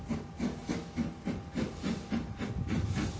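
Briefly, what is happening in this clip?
Steam locomotive working toward the station.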